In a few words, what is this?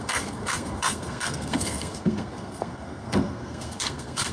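salt grinder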